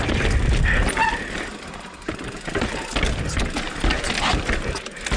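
Full-suspension e-mountain bike rattling down rocky singletrack: tyres knocking over rocks and the bike clattering in irregular sharp knocks, with a hard knock near the end that the rider thinks might have been a rim ding.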